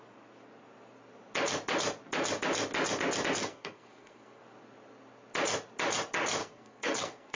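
Pneumatic staple gun firing staples through upholstery fabric into a wooden frame: a rapid run of about a dozen shots starting about a second in, then after a pause five more spaced shots near the end.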